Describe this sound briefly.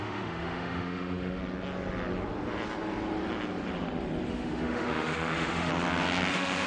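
Several racing motorcycle engines at high revs going through a corner, their pitch rising and falling with the throttle and gear changes.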